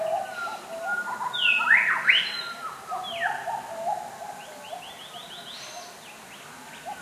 Morning birdsong recorded on a ZOOM H5 & Azden SMZ-30 at 06:30 in April (Autumn in south-eastern Queensland)